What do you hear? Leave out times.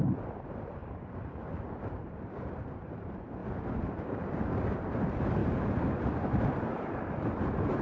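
Jet airliner engine noise, a broad roar that swells and fades as aircraft pass, with wind on the microphone.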